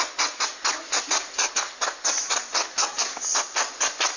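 A porcupine giving a rapid, even series of short pulses, about six a second.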